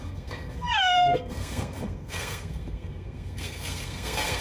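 Domestic cat meowing once from inside a plastic pet carrier: a single call of about half a second whose pitch falls toward the end.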